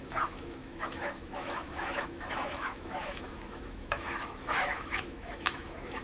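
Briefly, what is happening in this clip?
Wooden spoon stirring grated kaşar cheese into a thick, creamy tomato sauce in a pan: faint, irregular scrapes and strokes against the pan.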